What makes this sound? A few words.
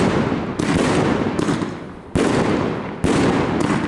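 firework cake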